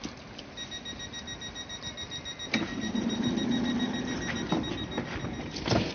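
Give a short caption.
Sm5 Stadler FLIRT electric commuter train standing at the platform.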